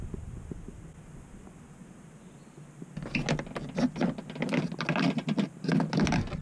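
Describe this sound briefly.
Irregular metal clinks, clicks and knocks of hand tools and parts being handled during engine repair work, coming in clusters with short pauses between them.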